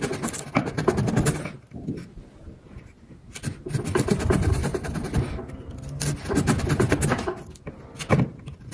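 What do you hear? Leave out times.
Steel bench chisel paring wood off a tenon, each stroke a scraping, crackling slice as a shaving curls off.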